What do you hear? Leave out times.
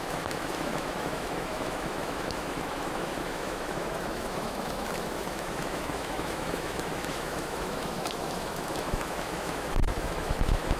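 Steady rain falling.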